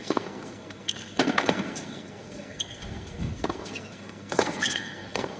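Tennis rally on an indoor hard court: several sharp pops of racket strikes and ball bounces at irregular intervals, with a few short shoe squeaks between them.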